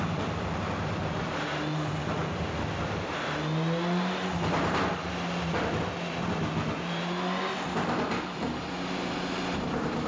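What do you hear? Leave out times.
Stage-2-remapped turbocharged VW Jetta engine revving up hard several times, its pitch climbing and dropping, with a few sharp cracks that fit the pops-and-bangs exhaust map.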